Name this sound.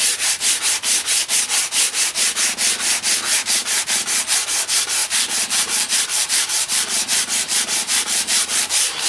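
rasp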